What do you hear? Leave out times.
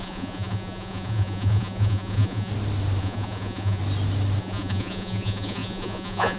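Steady, high-pitched insect chorus.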